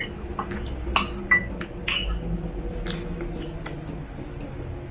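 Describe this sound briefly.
Someone eating with a spoon and fork from a ceramic plate: scattered clicks and clinks of the cutlery, with chewing.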